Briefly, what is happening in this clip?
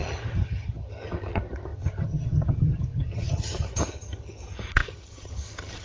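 Footsteps going down steel stairs, a mesh walkway and a checker-plate ladder, with scattered clicks and knocks of shoes on metal.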